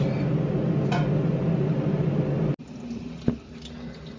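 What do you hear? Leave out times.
Kitchen tap running hard into a stainless-steel pot.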